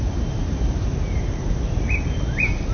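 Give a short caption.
A bird calling.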